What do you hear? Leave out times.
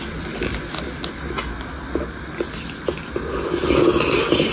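Close-up eating sounds from a person eating 7-Eleven samgyetang (Korean chicken ginseng soup): several short bouts of chewing or sipping with light clicks and scrapes.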